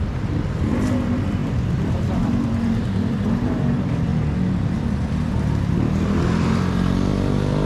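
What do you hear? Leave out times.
Street traffic: motor vehicle engines running and passing close by.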